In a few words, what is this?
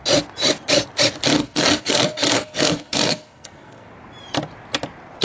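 cordless drill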